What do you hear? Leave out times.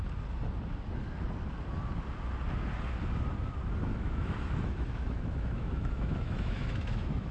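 Vehicle driving through city streets, with a steady low rumble of road and engine noise and wind buffeting the microphone.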